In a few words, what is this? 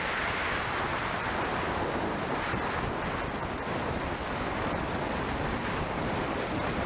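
wind noise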